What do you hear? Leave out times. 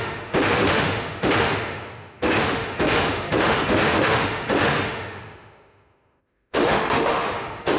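Handgun shots in an indoor shooting range, among them a Glock 43 9mm pistol.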